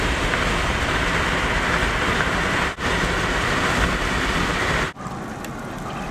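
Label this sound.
wind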